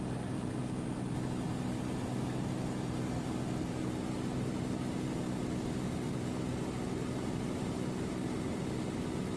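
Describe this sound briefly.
Loud, steady engine drone at constant speed, a low multi-toned hum over even noise, without change.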